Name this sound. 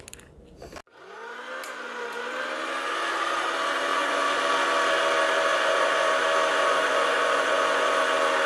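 meat grinder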